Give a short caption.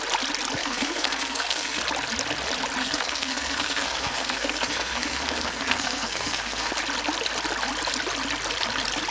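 Fountain water falling in a steady stream from a spout and splashing into the pool of a stone basin.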